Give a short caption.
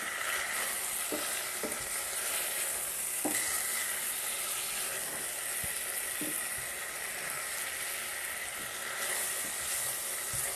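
Eggplant, onion and green pepper frying in oil in a stainless steel saucepan, with a steady sizzle. Scattered knocks and scrapes come from a spatula stirring against the pot.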